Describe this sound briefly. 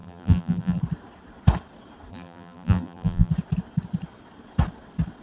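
Computer keyboard keys being pressed: sharp taps, some single and two quick runs of five or six, paging terminal output past its More prompts.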